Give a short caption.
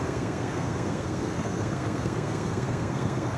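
Steady city traffic noise from engines and motorbikes around a busy intersection.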